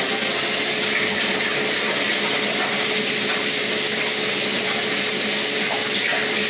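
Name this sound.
water faucet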